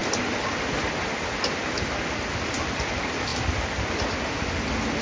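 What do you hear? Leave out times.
Steady rain falling.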